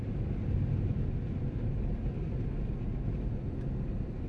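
Steady low road and engine rumble inside the cabin of a truck being driven.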